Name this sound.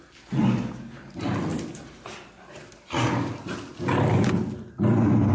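dog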